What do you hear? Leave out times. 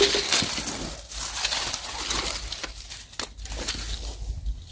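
Rustling and crackling of leafy branches and twigs being handled at a smoky campfire.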